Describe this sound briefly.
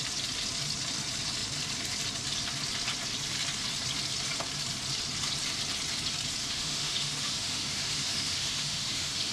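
Chicken wings sizzling steadily in hot oil in a wok, browning to a light char. A few light clicks come from a wooden spatula and chopsticks turning the pieces.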